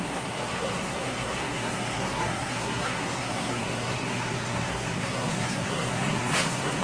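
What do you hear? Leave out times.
Aquarium filters and pumps running: a steady low hum under an even wash of moving water.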